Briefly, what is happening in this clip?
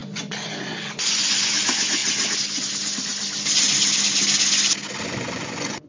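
Drywall taping knives scraping joint compound in a metal mud pan and across a wall: scattered scrapes and taps.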